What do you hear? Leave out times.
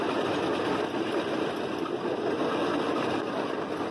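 Miniature park train running along its track, heard from one of its open passenger cars: a steady mechanical running noise with no let-up.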